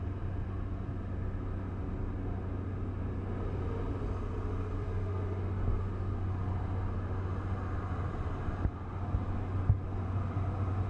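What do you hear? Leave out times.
Propeller aircraft engines droning steadily inside the cabin of a skydiving jump plane, a low constant hum.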